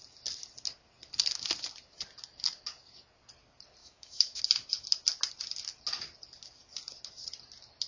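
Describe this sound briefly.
Trading cards and a foil booster-pack wrapper handled by hand: quick, crisp clicks and rustles in two busy runs, with quieter pauses around them.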